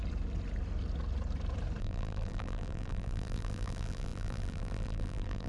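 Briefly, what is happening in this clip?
Honda outboard motor running steadily at trolling speed, a low even hum.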